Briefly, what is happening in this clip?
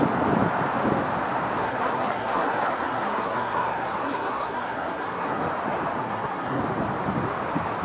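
Steady outdoor background noise with indistinct voices of people talking.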